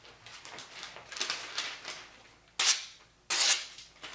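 Thin phone book paper rustling and being sliced by a freshly sharpened and deburred knife edge, in a few short, crisp strokes. The edge cuts smoothly, the sign of a sharp edge with the burr removed.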